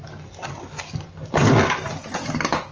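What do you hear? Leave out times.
Cardboard box and plastic packaging handled as a plastic toy helicopter is pulled out: scattered clicks, knocks and rustles.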